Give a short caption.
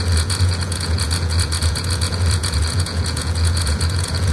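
Custom CoreXY 3D printer printing a Benchy at about 600 mm/s with 80k acceleration: the stepper motors and belts drive the toolhead in rapid back-and-forth moves. They make a steady, dense machine buzz with a strong low hum and a high whine.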